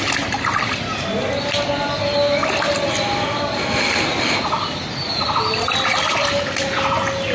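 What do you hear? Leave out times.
Hands groping in shallow muddy water: scattered small splashes and sloshing as the mud is searched for fish by hand.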